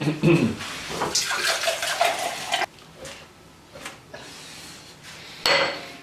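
Liquid pouring and sloshing in glassware for a second or two, then glass vessels knocking and clinking as they are set down on the countertop: two sharp knocks near the end.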